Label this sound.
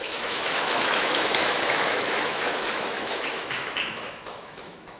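applause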